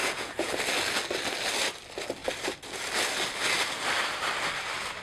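Thin white packing wrap crinkling and rustling as a boxed item is handled and unwrapped, a dense run of small crackles that pauses briefly about one and a half seconds in.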